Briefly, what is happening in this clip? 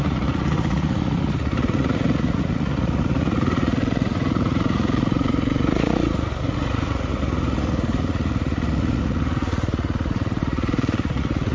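KTM EXC enduro dirt bike's four-stroke single-cylinder engine, ridden on a trail, revving up and down with throttle changes.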